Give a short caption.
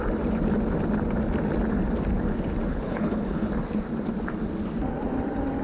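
Mountain bike riding noise: a steady rush of wind on the microphone and rolling tyre noise, with scattered clicks and rattles.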